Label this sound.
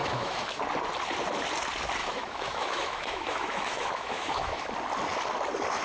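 wading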